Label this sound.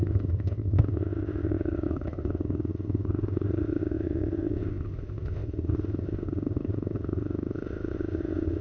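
dirt bike engine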